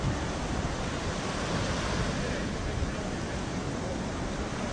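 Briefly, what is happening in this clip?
Ocean surf breaking and washing up the shore, a steady rush of noise.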